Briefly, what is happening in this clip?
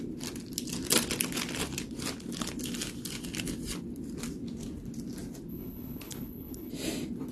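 Foil trading-card pack wrapper being torn open and crinkled by hand.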